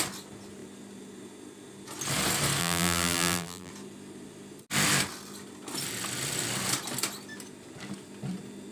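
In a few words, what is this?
sewing machine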